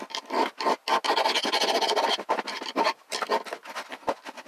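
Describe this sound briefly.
Flat hand file rasping back and forth over a steel go-kart spindle in a run of uneven strokes with short pauses between them. It is taking down a rough spot so the bearing will seat straight on the spindle.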